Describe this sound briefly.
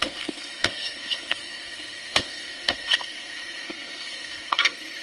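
Machete chopping raw chicken on a wooden stump chopping block: about a dozen sharp chops at irregular intervals, a few of them in quick pairs.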